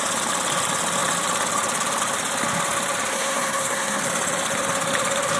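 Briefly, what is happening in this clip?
Yamabisi F15 15 hp four-stroke outboard engine, a Yamaha copy, running steadily on a test stand with its lower unit in a barrel of water and its cowling off.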